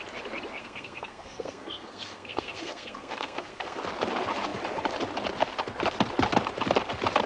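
Horse hooves pounding on dirt as a horse sets off at a gallop. The irregular beats start about two and a half seconds in and get louder.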